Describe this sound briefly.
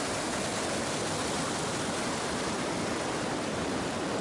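Steady, loud rush of river water cascading over rock ledges and pouring through a narrow whitewater chute.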